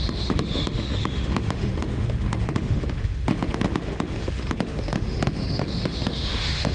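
Aerial fireworks display: a rapid run of bangs and pops, several a second. A high hiss fades out about a second in and builds again near the end.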